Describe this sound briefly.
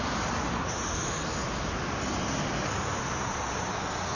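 Steady noise of highway traffic, with an aerosol spray can hissing as paint goes onto the concrete.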